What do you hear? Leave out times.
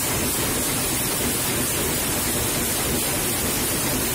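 Loud, steady machine noise of a high-speed metal can-making machine running, a dense unbroken din without distinct strokes.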